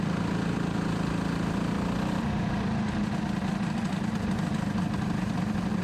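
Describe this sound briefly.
Racing kart's single-cylinder engine running at low, steady revs, heard up close from the kart itself.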